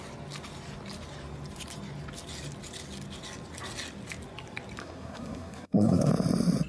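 Golden retriever puppy licking a popsicle: quiet, wet little clicks and smacks. About six seconds in, a much louder dog snore takes over, its pitch sliding down near the end.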